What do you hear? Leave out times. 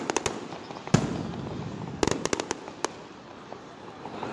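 Aerial fireworks shells bursting overhead: a string of sharp bangs and crackles, coming in quick clusters several times.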